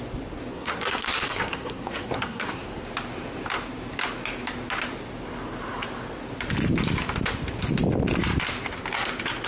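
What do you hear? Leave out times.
Clear protective plastic film on a graphics card crinkling and crackling as the card is handled and unwrapped.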